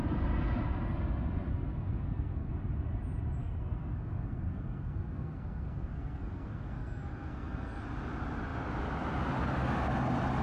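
Jet aircraft engines roaring on takeoff, the sound fading away over the first couple of seconds. A second swell of rushing engine noise then builds and peaks near the end.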